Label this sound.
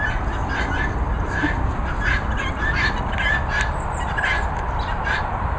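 peafowl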